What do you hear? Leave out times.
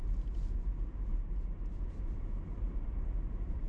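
A car being driven: a steady low rumble of engine and road noise, with a few sharp knocks scattered through.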